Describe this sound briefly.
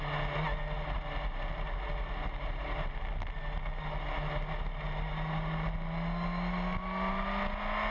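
Suzuki GSX-R1000 sportbike's inline-four engine pulling hard at track speed, with a steady rush of wind.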